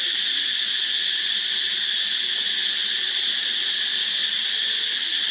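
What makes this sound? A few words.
insects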